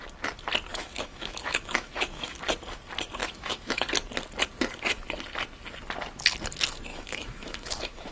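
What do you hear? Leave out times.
Close-miked chewing of a Vietnamese rice-paper spring roll (월남쌈), a steady run of short crisp crunches from the fresh lettuce and vegetables inside.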